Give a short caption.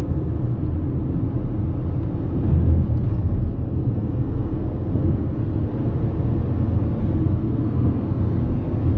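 Steady road and engine noise inside a moving car's cabin, a low rumble of tyres on highway pavement.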